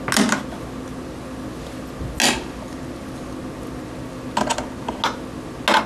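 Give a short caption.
Metal tweezers and a thin metal tool clicking and tapping against a plastic eyeshadow pan and its dish.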